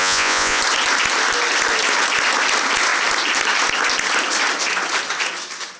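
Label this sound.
applause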